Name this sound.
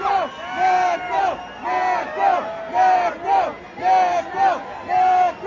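crowd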